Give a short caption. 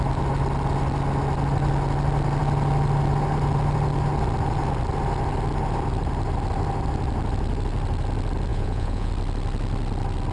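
Semi truck's diesel engine and road noise droning steadily inside the cab at highway speed, picked up by a built-in microphone.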